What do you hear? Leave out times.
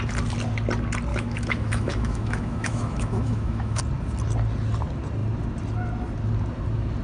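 Bull Terrier lapping water from a stainless steel bowl: quick, irregular wet clicks and slaps of the tongue.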